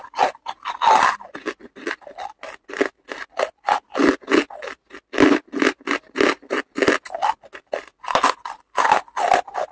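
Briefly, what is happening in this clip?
Close-up chewing of charcoal chunks.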